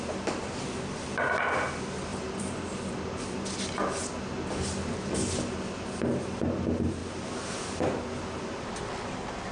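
Scattered knocks and clatter of a plastic flour tub and utensils set down and handled on a marble counter while flour is scattered, with a cluster of several quick knocks about five and a half to six and a half seconds in. A steady low machine hum runs underneath.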